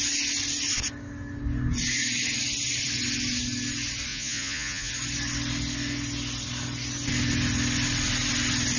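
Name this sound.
spray can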